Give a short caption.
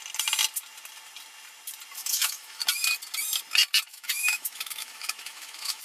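A dense, irregular run of clicks and metallic clinks from a stereo system being taken apart: screws being undone with a cordless screwdriver, and metal and plastic panels and parts being handled.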